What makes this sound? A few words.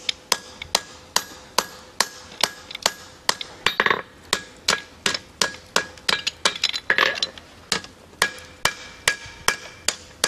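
hammer on anvil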